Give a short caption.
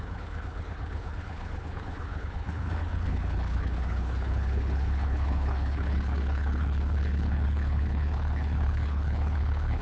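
Torpedo 45 tractor's air-cooled diesel engine working under load, pulling a two-furrow plough through dry ground, heard from inside the cab.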